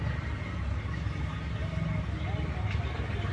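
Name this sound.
vehicle engine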